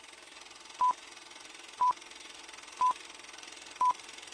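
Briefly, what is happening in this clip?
Film-leader countdown beeps.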